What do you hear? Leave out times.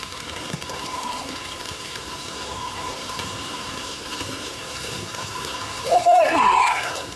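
Shouting voices calling out over a steady outdoor hiss.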